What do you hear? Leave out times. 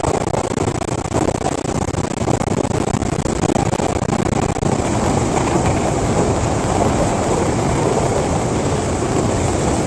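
Steady running noise heard inside an electric commuter train car moving at speed.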